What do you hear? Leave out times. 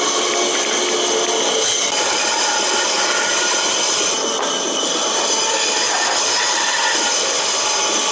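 Steady whirring hiss of a machine running in a woodworking shop, with a few light wooden knocks as small glued blocks are pressed into place between slats.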